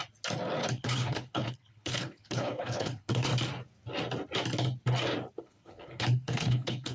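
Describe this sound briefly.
A man's voice talking in short bursts.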